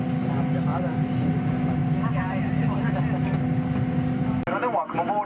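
Steady low hum of a parked airliner's cabin, a Boeing 737-900, with faint voices under it. The hum cuts off suddenly about four and a half seconds in, and a cabin announcement over the public-address system begins.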